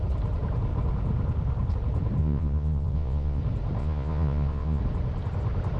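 Motor of a small wooden fishing boat running steadily under way, with wind buffeting the microphone.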